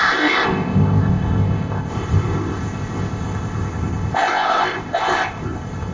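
Indonesian coach buses' multi-tone "telolet" air horns playing short stepped-pitch tunes twice, each lasting about a second, over the steady rumble of the bus engines and road traffic.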